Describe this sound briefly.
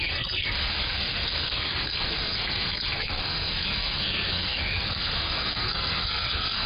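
Groundhog chewing food close to the microphone: a run of small crunchy clicks, uneven in pace, over a steady low hum.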